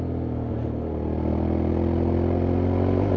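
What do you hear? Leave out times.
Honda X-ADV 750's 745 cc parallel-twin engine under way. It climbs in pitch through several pulls, drops in steps as the DCT gearbox shifts, and falls away in between as the throttle is eased off.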